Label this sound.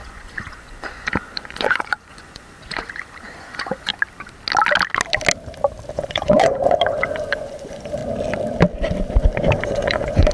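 water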